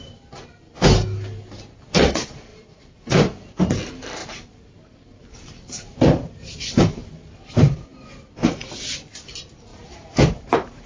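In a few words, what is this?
cloth beating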